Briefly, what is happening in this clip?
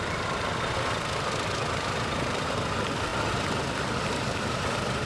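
A Douglas DC-6 landing, its four radial piston engines and propellers running loud.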